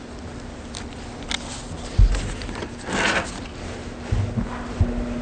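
Pause in a church service with no speech: a few soft thumps and knocks and a short rustle as people shift and move. A low steady hum comes in near the end.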